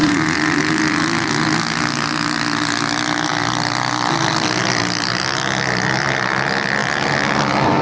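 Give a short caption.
Several off-road racing motorcycles racing on sand, their engines revving and droning, the note rising and falling as the bikes accelerate through the turns and pass.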